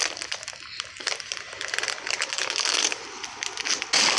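Crinkling of a plastic chip bag being handled, an irregular run of crackles with one louder, longer rustle a little after four seconds in.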